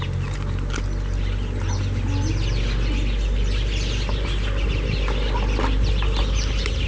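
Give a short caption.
A large dog chewing and crunching raw meat and bones.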